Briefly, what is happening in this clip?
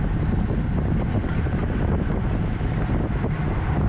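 Steady rush of wind on the microphone of a camera travelling with a bicycle race at racing speed, around 26 mph.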